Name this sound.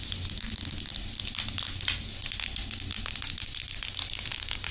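makeup brush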